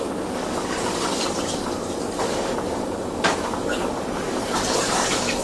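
Water dripping and splashing as washed kale leaves are lifted out of their rinse water, with a single light knock about three and a half seconds in.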